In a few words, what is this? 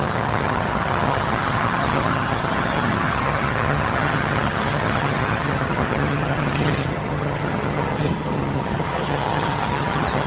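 traffic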